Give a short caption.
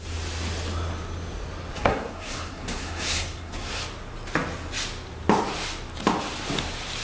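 A wide block brush dragged across a wood floor, spreading wet water-based finish in repeated rubbing strokes, each stroke ending in a short scrape or knock.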